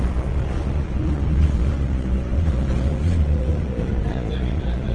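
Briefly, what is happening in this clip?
Interior of an R142A New York subway car running on the rails: a steady low rumble of wheels and running gear.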